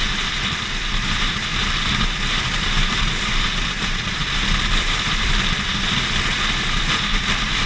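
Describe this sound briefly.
Steady wind rush and tyre and road noise from a car driving at highway speed, heard through a camera mounted on the outside of the car, with wind blowing across the microphone.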